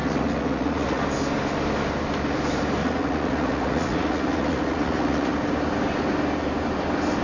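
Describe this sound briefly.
Leyland Titan double-decker bus running on the road, heard from inside the lower deck: a loud, steady engine and drivetrain drone whose pitch rises slightly as the bus gathers speed, with a few light rattles.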